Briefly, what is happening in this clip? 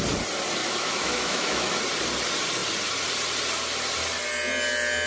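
Car engine and road rumble.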